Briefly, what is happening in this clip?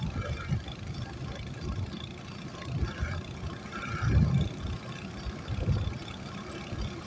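Small wheels of a scooter-like ride rolling along asphalt, a low uneven rumble that swells several times.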